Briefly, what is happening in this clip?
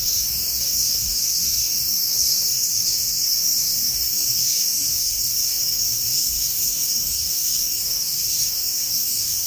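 Steady, high-pitched chorus of insects.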